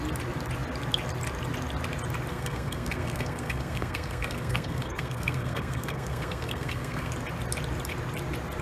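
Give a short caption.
A cat lapping water from a ceramic bowl: a quick run of small wet laps, over a steady low hum.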